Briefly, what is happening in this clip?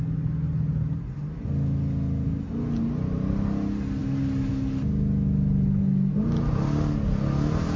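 Dodge Challenger R/T's HEMI V8 heard from inside the cabin while driving, its engine note rising and falling again and again with the throttle.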